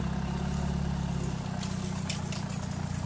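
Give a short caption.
Toyota Hilux Surf 4x4's engine running steadily at low revs while the vehicle drives off-road.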